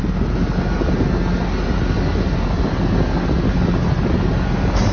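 Kawasaki side-by-side running steadily along a gravel trail, engine drone mixed with tyre and ride noise and wind on the microphone, with a brief knock near the end.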